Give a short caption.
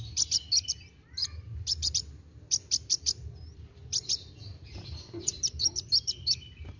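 Caged male kolibri wulung sunbird singing.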